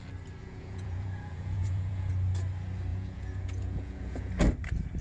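A Ford Explorer Sport Trac's engine idling steadily, then a car door shutting with a single loud knock near the end.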